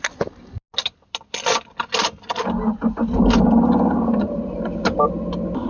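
Keys jangling and clicking for the first couple of seconds, then a car's engine starts about halfway in and settles into a steady idle, heard from inside the cabin of a 2015 Subaru Outback.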